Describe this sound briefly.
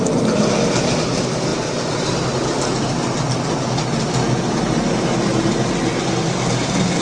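Hornby OO gauge Stanier Class 4P 2-6-4T model tank locomotive running on the track.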